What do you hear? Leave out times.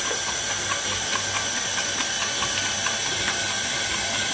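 KitchenAid Artisan stand mixer running on low speed with the flat beater turning through a whipped egg-and-sugar mixture: a steady motor hum with a light, regular ticking.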